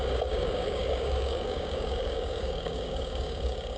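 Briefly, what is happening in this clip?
Steady wind and road noise on a camera riding on a road bicycle in motion.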